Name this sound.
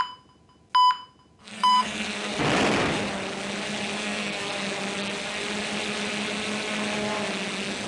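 building demolition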